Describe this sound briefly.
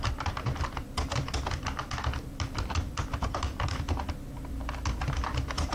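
Continuous typing on an IBM PCjr chiclet keyboard, its stiff rubber-dome keys clattering in quick, uneven runs with a couple of brief pauses.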